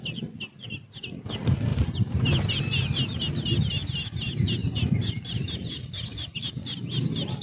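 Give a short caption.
Thrush nestlings begging from the nest, a fast, continuous run of short high cheeps.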